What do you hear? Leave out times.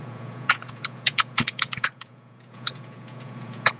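Computer keyboard keystrokes as text is typed.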